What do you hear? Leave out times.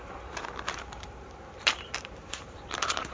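Irregular sharp clacks of shellfish shells knocking against each other and being set down on a flat stone over a small crackling wood fire.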